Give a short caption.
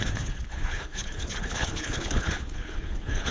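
2012 Kona Blast hardtail mountain bike rattling over a rough dirt singletrack at speed, with irregular knocks from bumps in the trail. A steady low rumble of wind hits the bike-mounted camera's microphone.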